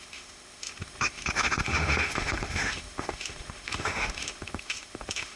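Irregular crackling and rustling close to the microphone, with several sharp clicks. It starts about half a second in, is densest for the next couple of seconds, then comes in scattered patches.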